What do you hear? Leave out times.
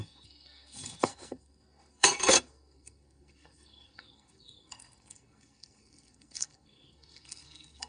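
Metal spoon clinking against a ceramic bowl while stirring a dipping sauce.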